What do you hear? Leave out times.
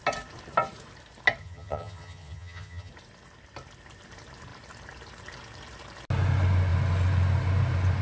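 A wooden spoon stirs a chicken and pea curry in an aluminium pot. The food sizzles, and the spoon knocks against the pot's sides again and again.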